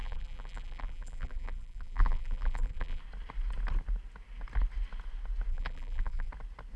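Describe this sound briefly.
Downhill mountain bike riding over a dirt trail, heard from a helmet-mounted camera: constant wind rumble on the microphone with tyre noise and frequent sharp knocks and rattles as the bike hits bumps.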